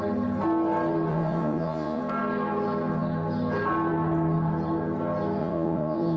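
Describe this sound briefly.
Bern Minster's church bells pealing.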